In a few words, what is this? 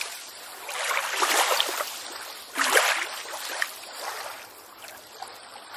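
waves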